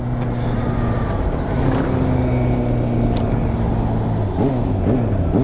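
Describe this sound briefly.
Sport motorcycle engine running under way, with wind rush over the rider.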